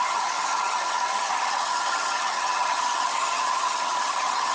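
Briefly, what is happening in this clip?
Handheld hair dryer blowing steadily, drying freshly applied chalk paste on a silk-screen transfer.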